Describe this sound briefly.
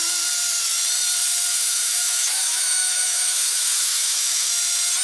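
Cordless drill spinning a wire brush against a rusty wheel hub face, scouring off rust: a steady whine over a scratchy hiss.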